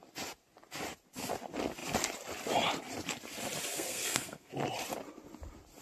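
Footsteps crunching through deep, dry snow: steady steps about two a second, then a denser stretch of continuous crunching and rustling midway as the boots wade through the drift.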